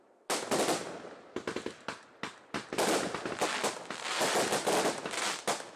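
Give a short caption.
Aerial fireworks going off in quick succession: bangs and dense crackling from bursting shells.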